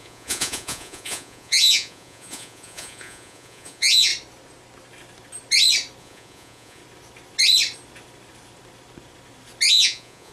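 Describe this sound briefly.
Red Prismacolor Col-Erase pencil scratching on mixed-media sketchbook paper: a run of quick, busy writing strokes.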